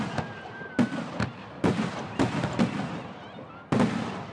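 Aerial firework shells (2.5- to 5-inch) bursting overhead in quick succession: about eight sharp bangs in under five seconds, each followed by a rolling echo. A faint thin whistle sounds in the first second.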